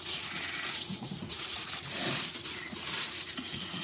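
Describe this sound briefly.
Hands kneading bread dough on a sheet of aluminum foil: irregular crinkling and rustling of the foil, with a faint steady hum underneath.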